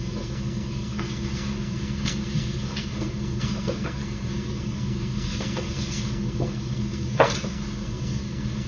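Illustrated cards being slid in and out of wooden kamishibaï theatres: a few faint scrapes and light knocks of card against wood, with one sharper knock about seven and a half seconds in. A steady low hum runs underneath.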